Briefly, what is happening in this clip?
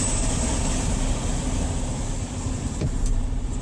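Freightliner Cascadia semi-truck's diesel engine running steadily at low speed as the truck creeps forward.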